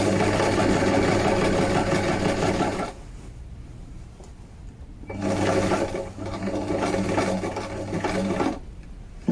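Vintage Brother electric sewing machine stitching a seam in two runs of about three seconds each, with a pause between: the motor hums under the fast, even clatter of the needle. A single sharp click comes near the end.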